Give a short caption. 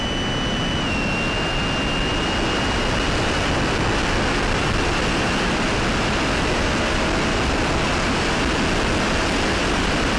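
Mini Talon model plane in flight: its SunnySky brushless electric motor and 8x6 propeller give a high whine over a steady rush of wind noise.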